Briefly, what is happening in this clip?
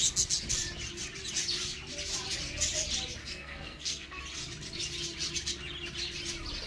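A flock of budgerigars chattering and chirping together in a continuous busy warble.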